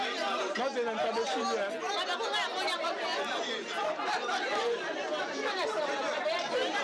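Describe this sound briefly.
Crowd chatter: many people talking over one another at once, a steady hubbub of overlapping conversation with no single voice standing out.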